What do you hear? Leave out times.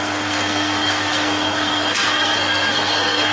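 ET127 series electric multiple unit standing at the platform, its equipment giving a steady whirring hum with a constant low tone.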